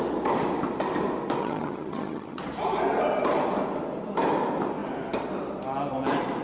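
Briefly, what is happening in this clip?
Tennis balls struck by rackets and bouncing on an indoor hard court during a doubles rally.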